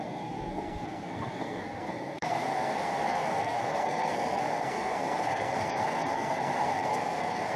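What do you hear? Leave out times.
Rushing river water, a steady roar of flowing water, with a few faint clicks and knocks.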